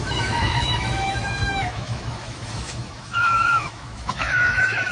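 A chicken calling: a drawn-out call through the first two seconds, then two short squawks about three and four and a half seconds in, as it is grabbed and picked up.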